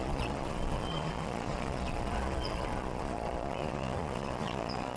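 Steady low background noise with faint, short high-pitched chirps from small birds every second or so.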